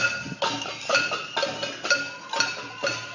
#manifencours 20:00 - 20:15 bruit contre la loi78